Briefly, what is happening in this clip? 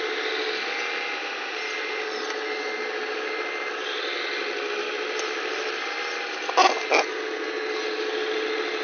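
Electric-driven hydraulic pump of a Wedico 1:14.5 scale CAT 345D LME RC excavator whining steadily while the bucket digs soil.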